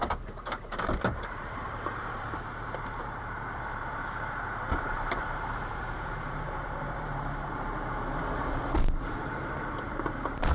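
Pickup truck cab with a steady hum, a few clicks and knocks near the start, then two loud, heavy door thuds about a second and a half apart near the end.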